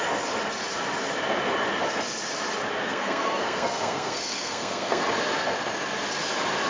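E5 Series Shinkansen bullet train running slowly into the platform as it arrives: a steady rush of wheel, rail and running-gear noise, with faint high squealing tones that come and go.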